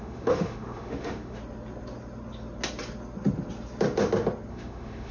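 Plastic measuring cup scooping flour from a plastic container, giving a few scattered light knocks and scrapes, with a quick run of taps about four seconds in.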